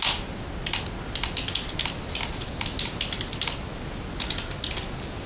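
Typing on a computer keyboard: a run of faint, irregular key clicks, the strongest right at the start and about two-thirds of half a second in.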